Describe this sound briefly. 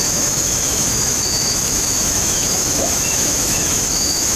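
Summer insect chorus.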